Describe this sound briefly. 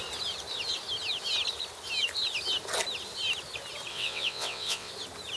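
A flock of young chickens peeping.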